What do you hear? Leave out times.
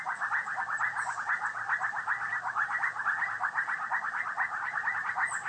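A steady chorus of calling animals: a dense, fast trill that never lets up, with a few faint, short high chirps over it.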